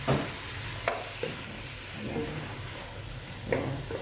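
Raw chicken pieces sizzling in hot olive oil in a pan, stirred with a wooden spatula that knocks and scrapes against the pan several times over a steady frying hiss.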